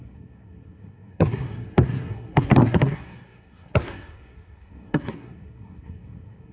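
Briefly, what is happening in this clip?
Daytime fireworks: aerial shells bursting overhead with sharp, loud bangs, fired in quick groups of three to six with short gaps between the groups, each bang trailing off in an echo.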